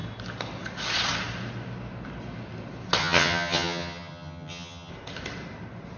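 A cardboard box of oil pastels handled on a tabletop: a brief scraping rustle, then three sharp knocks close together a little past the middle as it is set down, and a few faint clicks after.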